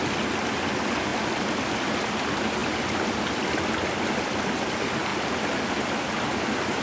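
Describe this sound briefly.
Steady rushing of flowing stream water.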